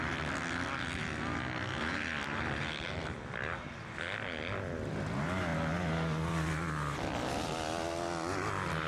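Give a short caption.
Several motocross dirt bikes racing, their engines revving up and down in overlapping notes that rise and fall in pitch as the riders work the throttle and shift gears.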